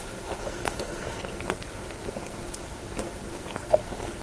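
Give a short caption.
Close-miked chewing and biting of a Double Quarter Pounder with Cheese: faint, wet mouth sounds with many small crunches and clicks.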